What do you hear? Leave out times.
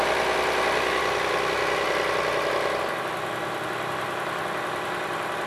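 Volvo B12B coach's DH12E 12-litre six-cylinder diesel idling steadily.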